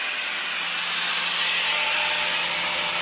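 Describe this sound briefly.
Angle grinder running and grinding steel, its disc rasping against the metal of a rust-eaten barbecue grill.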